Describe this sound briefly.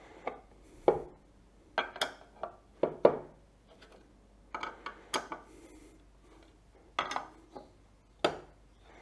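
Small metal screws being undone with a hand screwdriver from a filter wheel's back plate and laid down on a wooden table.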